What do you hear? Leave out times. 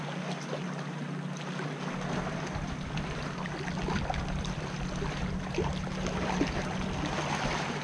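Water splashing and lapping against an inflatable kayak as it is paddled, with a few sharp knocks.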